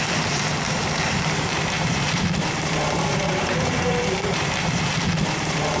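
Food sizzling, a steady hiss with fine crackles that starts abruptly.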